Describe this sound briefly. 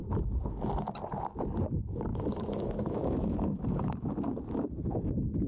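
Slime squeezed and stretched by hand right against a microphone: continuous wet squelching, dense with small pops and crackles.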